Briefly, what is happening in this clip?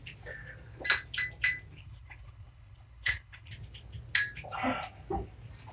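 A metal spoon clinking and scraping against small food bowls as wet cat food is spooned out. It makes a scattered run of sharp, ringing taps.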